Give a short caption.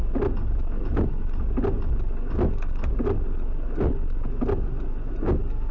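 Car noise heard through a dashcam.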